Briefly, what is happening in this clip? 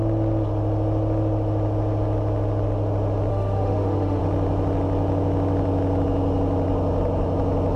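Ford Mustang GT V8 cold start heard at the exhaust tip through Bullitt mufflers: the starter cranks briefly.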